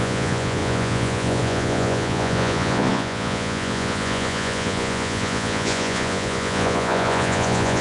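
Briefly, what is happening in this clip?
Electric drum wood chipper running: a steady low machine hum under loud, even noise.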